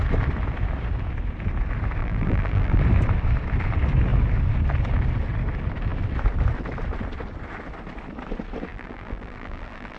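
Wind buffeting the microphone of a camera riding on a moving mountain bike: a heavy, uneven rumble with scattered clicks and rattles. It eases about seven seconds in.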